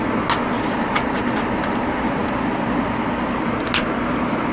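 Two sharp snaps about three and a half seconds apart, the first about half a second in and the second near the end, over a faint steady hiss: flakes popping off the edge of an obsidian point under a hand-held pressure flaker.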